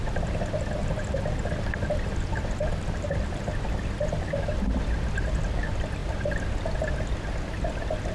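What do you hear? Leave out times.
Steady flowing, bubbling water heard underwater in a goldfish pond, with a fluttering mid-pitched bubbling over a low rumble, unchanging throughout.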